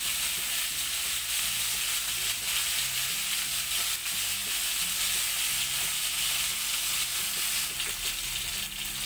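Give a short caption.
Whole koi fish sizzling as they shallow-fry in hot mustard oil, a steady hiss with frequent crackles and pops. A wooden spatula turns and shifts the fish in the pan now and then.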